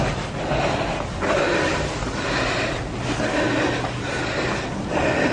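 A man breathing hard, close to the microphone, each breath a noisy swell about once a second, as he catches his breath after climbing.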